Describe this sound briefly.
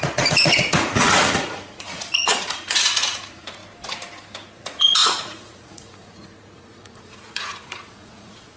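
Capuchin monkey squeaking.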